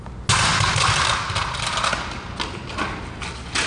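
A stunt scooter landing hard on a concrete floor about half a second in, then its wheels rolling and clattering. A second sharp impact comes near the end as the rider reaches the grind rail.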